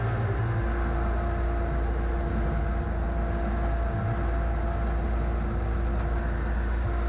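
John Deere X585 garden tractor's engine running steadily while the tractor pushes snow with its front plow blade.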